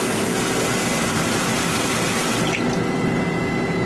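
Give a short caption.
Coolant spraying from the nozzle of a Wasino Meister V3 CNC surface grinder, a steady watery hiss.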